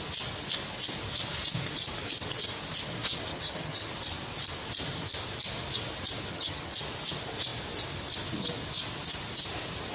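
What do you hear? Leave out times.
Hands massaging an oiled face.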